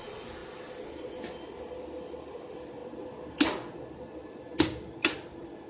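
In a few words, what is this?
control cabinet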